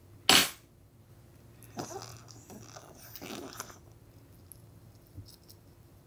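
Pet toothbrush brushing a Pomeranian's teeth: a sharp click about half a second in, then scratchy bristle scrubbing for about two seconds.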